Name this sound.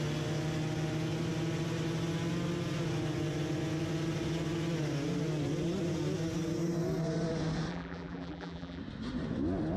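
motorcycle engine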